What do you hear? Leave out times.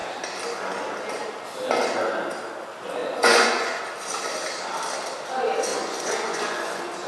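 A dog eating from a metal bowl on a concrete floor: scattered clinks and knocks of the bowl as it eats.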